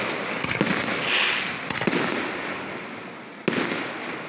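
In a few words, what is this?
fireworks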